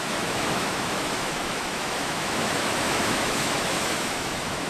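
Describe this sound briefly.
Ocean waves breaking and washing as surf, a continuous rushing noise that rises and falls in irregular surges.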